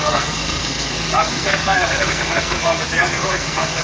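Compact 4x4's engine running steadily at low revs as the vehicle crawls down a muddy track.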